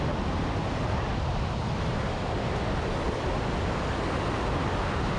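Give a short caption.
Wind buffeting the microphone over a steady wash of surf on the beach.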